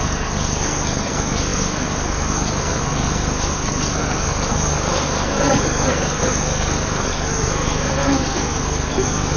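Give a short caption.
Steady high-pitched insect chorus, with a low steady hum beneath it.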